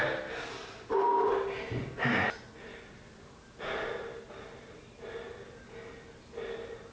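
A man breathing hard while recovering from a high-intensity interval set. A few loud, heavy breaths come in the first couple of seconds, then softer breaths about once a second.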